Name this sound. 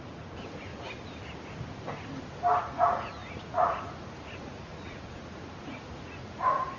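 animal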